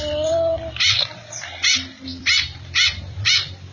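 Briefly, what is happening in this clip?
Pet parrot making many short, sharp chirps and squeaks at irregular intervals, with a few brief gliding calls, over a steady low hum.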